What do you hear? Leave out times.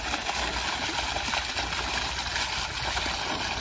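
Garden fountain with a single vertical water jet splashing steadily down onto rocks in a shallow pool, a constant rush of falling water. Low wind rumble on the microphone comes and goes underneath.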